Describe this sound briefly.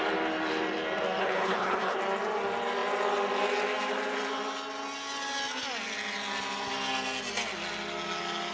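Engines of several small-displacement 850 Promocional race cars running hard on track, their pitch dropping sharply several times as the cars go by and shift.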